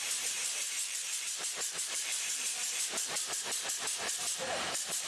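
Steam locomotive exhaust: rapid, evenly spaced chuffs, several a second, over a steady hiss of steam, from Union Pacific 844, a 4-8-4 Northern, working at speed.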